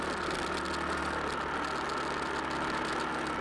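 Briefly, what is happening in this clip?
Vehicle engine running steadily while driving, with road and wind noise and a constant high tone.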